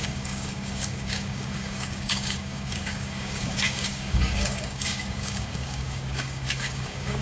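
Gloved hand working loose soil in a planting hole: a few sharp clicks of stones or clods and a dull thump about halfway through, over a steady low hum.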